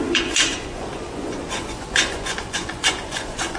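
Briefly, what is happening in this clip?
Steel arms and clamp fittings of a manual screen printing press clanking and knocking as they are handled and fitted.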